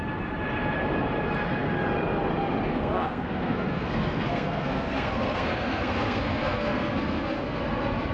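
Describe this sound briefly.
Air Canada Boeing 787 Dreamliner climbing out overhead just after takeoff. Its jet engines make a loud, steady roar, with a faint whine that slowly falls in pitch as it passes.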